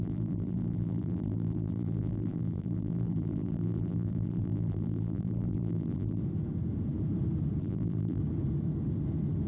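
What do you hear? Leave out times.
Steady low rumble of a jet airliner's engines and rushing air, heard from inside the passenger cabin during the climb after takeoff.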